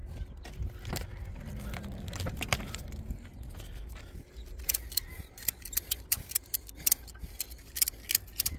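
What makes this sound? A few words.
ratchet strap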